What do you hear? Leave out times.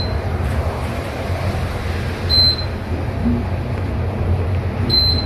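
Otis Gen2 elevator car travelling at speed: a steady low rumble of the moving cab and its whirring machine.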